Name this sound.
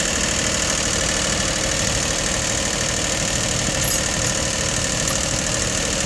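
tractor engine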